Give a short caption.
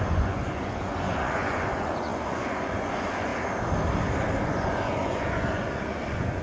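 Cessna 525C Citation CJ4 business jet taxiing, its two Williams FJ44 turbofan engines running with a steady rush of jet noise that swells a little now and then.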